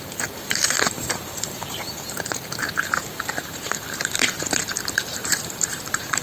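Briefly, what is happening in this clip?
A dog chewing and crunching a raw beef brisket bone: irregular bites and sharp cracks of bone.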